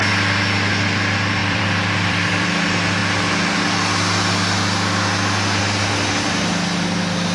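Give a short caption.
Twin rear-mounted turbofan engines of a taxiing E-11A jet whining at low taxi power.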